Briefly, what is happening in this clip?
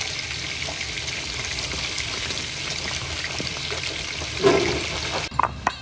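Catfish frying in hot oil in a wok: a steady sizzle.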